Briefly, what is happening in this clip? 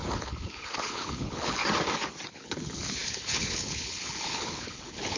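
Skis sliding and scraping over packed snow, with wind rushing across the microphone, rising and falling in loudness.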